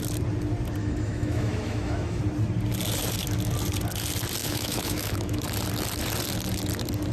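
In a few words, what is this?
plastic bag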